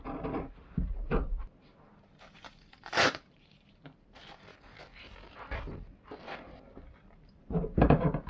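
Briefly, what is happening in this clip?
Electric sewing machine stitching hook-and-loop tape onto rubberised fabric.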